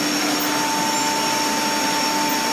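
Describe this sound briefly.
Automatic pickle filling machine and its production line running: a steady, loud mechanical din with a constant hum and a higher whine that fades out and returns a few times.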